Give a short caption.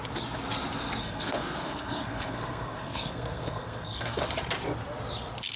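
Light metallic clicks and rustling as a spark plug socket on extensions is turned by hand to thread a new spark plug in. The clicks are irregular and scattered.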